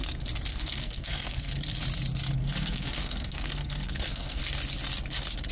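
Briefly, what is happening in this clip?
Steady low rumble of road traffic.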